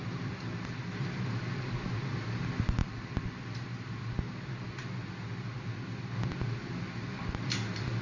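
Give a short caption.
Steady fan whir with a low hum, with several sharp small clicks and taps scattered through as metal tweezers and parts are handled on an opened 2.5-inch hard drive.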